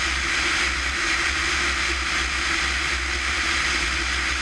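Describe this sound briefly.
Steady, unbroken drone of a small propeller airplane's engine in level flight, mixed with rushing airflow.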